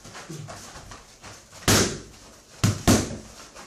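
Strikes landing on handheld striking mitts, four sharp slaps: one about two seconds in, a quick pair near three seconds, and one at the very end.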